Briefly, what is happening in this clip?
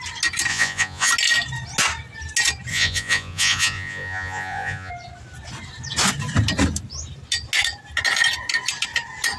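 Metal clinks and clicks of a box-end wrench working the bolts of a Suzuki Multicab's clutch pressure plate as it is unbolted from the flywheel.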